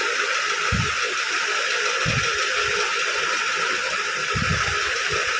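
Steady, even hiss, with a few soft low thumps at irregular intervals.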